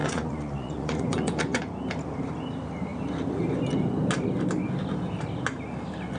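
Sharp clicks and clinks of hand tools working the bolts of a motorcycle's gas cap, scattered irregularly over a steady low rumble.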